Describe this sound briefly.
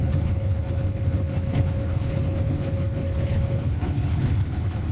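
Cabin noise inside a Boeing 787-10 taxiing: a steady low rumble of the engines at low thrust.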